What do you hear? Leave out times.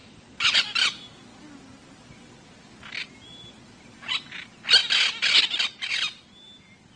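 Birds calling: irregular clusters of short, harsh squawking calls.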